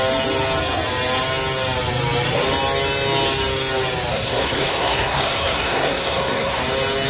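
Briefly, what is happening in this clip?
Hydraulic elevator running.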